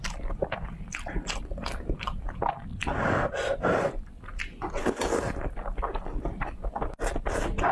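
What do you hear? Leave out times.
A person slurping and chewing instant noodles.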